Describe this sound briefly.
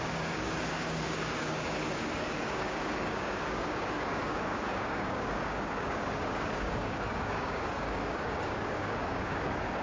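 Steady rumbling rush of riding noise, wind and road vibration, picked up by an action camera mounted on a moving bicycle.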